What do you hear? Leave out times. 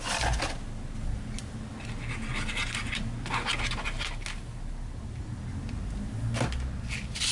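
Card stock and adhesive tape being handled while a shaker element is stuck onto a card: irregular rustles, scrapes and small clicks, with the occasional tearing sound of tape.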